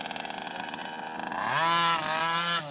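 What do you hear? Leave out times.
Losi 5ive-T 1/5-scale gas RC truck's two-stroke engine being driven hard.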